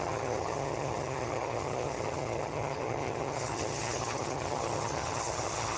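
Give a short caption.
Sugarcane harvester at work, its engine running under load as it cuts and chops cane, with a tractor alongside: a loud, steady drone with a strong low hum.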